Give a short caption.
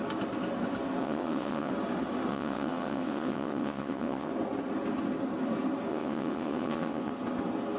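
Miniature ride-on railway locomotive running steadily along the track, a continuous mechanical drone with no let-up.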